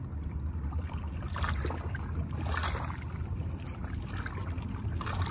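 Water lapping and trickling against shoreline rocks, with a few short splashes about one, two and a half, and five seconds in, over a steady low rumble.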